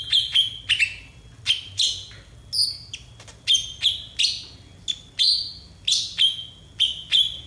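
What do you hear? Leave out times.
Kolibri ninja (Van Hasselt's sunbird) singing.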